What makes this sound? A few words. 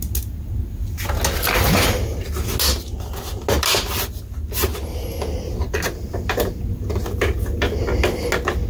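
projector case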